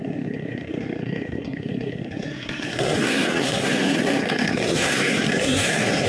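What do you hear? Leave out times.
Gas chainsaw cutting through a large hardwood log, its engine note rising and sagging as it revs and bogs under load in the cut.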